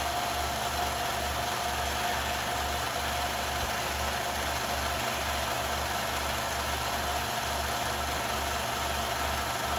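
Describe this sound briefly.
Film projector running: a steady mechanical whir with a constant whine over an even low pulsing.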